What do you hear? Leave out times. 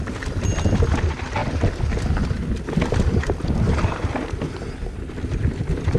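Mountain bike riding a dirt trail, with wind buffeting the microphone in a steady low rumble and the tyres and bike clattering over the ground in many short, irregular clicks and rattles.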